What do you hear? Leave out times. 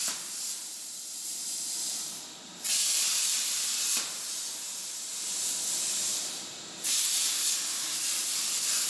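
CNC plasma cutter with a Powermax105 torch cutting steel plate: a loud, steady hiss of the plasma arc.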